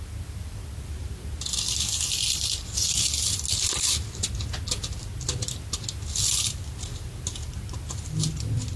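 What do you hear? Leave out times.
Keys of an ultra-thin wireless Bluetooth keyboard being pressed: soft, scattered clicks, with two stretches of hissy rubbing from hands handling the keyboard.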